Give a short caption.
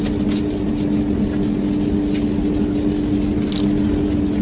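A steady low hum with scattered light taps and handling rustles.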